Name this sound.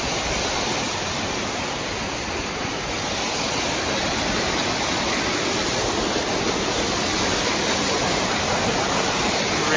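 creek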